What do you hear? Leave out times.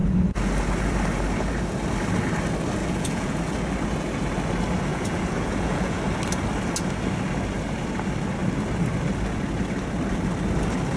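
Vehicle driving, heard from inside the cabin: a steady low engine and tyre drone.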